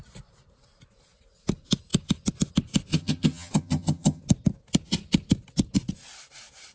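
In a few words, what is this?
knocking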